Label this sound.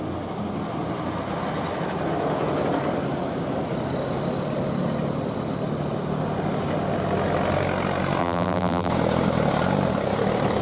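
truck engine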